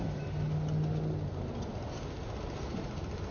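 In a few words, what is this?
locomotive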